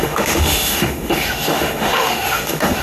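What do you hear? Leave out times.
A spoon stirring a pot of boiling split peas, scraping and knocking against the metal pot in quick, irregular clicks.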